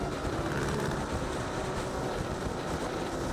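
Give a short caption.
Heavy wind rushing over the camera microphone on a moving Yamaha Sniper 150, with the bike's single-cylinder four-stroke engine running underneath.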